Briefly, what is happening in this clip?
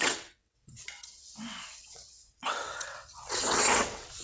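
A person slurping spicy noodles.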